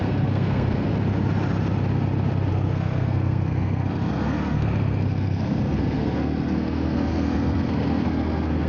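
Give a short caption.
Honda Forza 300 scooter's big-bore single-cylinder engine running steadily through an aftermarket exhaust while riding at road speed. The rider feels the engine is choked and won't rev out, which he puts down to his self-cut exhaust header.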